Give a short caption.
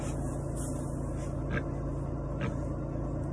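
A steady low engine rumble, like a motor idling, with a constant low hum.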